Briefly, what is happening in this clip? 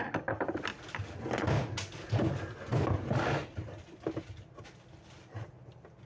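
Plastic casing of a TVS thermal receipt printer being handled.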